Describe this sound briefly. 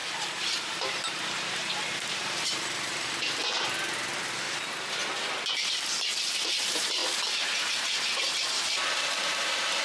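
Food sizzling in a hot wok, with a metal spatula clanking and scraping against the pan.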